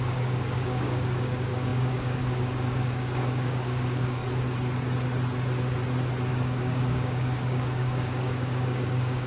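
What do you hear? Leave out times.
A steady low machine hum under an even hiss.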